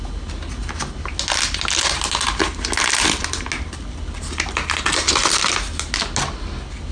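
Foil trading-card booster pack wrapper being torn open and crinkled by hand, in three short bursts of rustling.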